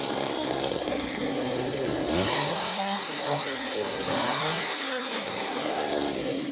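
Stihl two-stroke chainsaw running at high revs, then revved up and down twice by the throttle. It drops away and is switched off with a click near the end.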